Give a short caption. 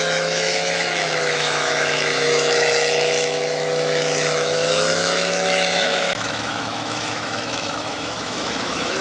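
Racing boat engines running hard, a loud steady drone whose pitch wavers.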